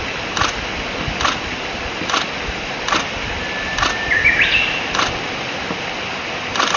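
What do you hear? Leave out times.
Camera shutters firing in rapid bursts, over and over, with a few short high bird calls in between.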